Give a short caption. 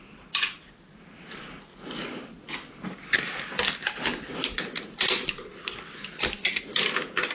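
Hand ratchet clicking in quick runs as the main bearing cap bolts on a 2JZ engine block are run down evenly, seating the caps onto their locating dowels.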